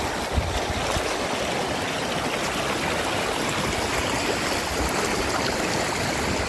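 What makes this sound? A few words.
stream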